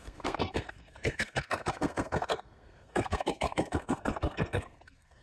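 Stihl MS 180 two-stroke chainsaw being pull-started on choke: two long runs of rapid clatter as the recoil starter cranks the engine over, and it does not catch.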